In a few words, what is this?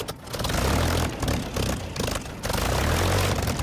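aircraft engine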